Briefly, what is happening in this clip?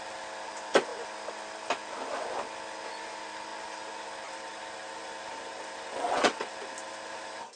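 Peugeot Partner van's engine running, its pitch sliding up and down as the van is moved into the bay.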